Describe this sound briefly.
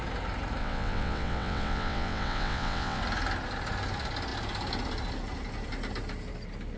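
Heavy diesel engines of a backhoe loader and farm tractors running steadily at work.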